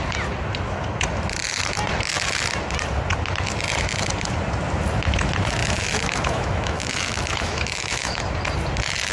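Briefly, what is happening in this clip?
Small consumer fireworks going off again and again: sharp pops and crackles.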